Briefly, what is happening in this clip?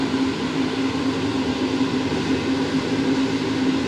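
Steady mechanical hum of running kitchen equipment: one low, even tone over a broad hiss.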